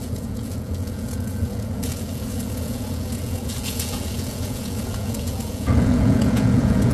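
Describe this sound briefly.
Crumbled sausage meat sizzling as it fries in a stainless steel pan, with a few sharp clicks of a utensil against the pan.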